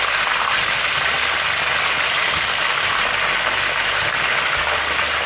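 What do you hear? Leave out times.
Pieces of hake and a whole onion sizzling as they fry in hot vegetable oil in a pan.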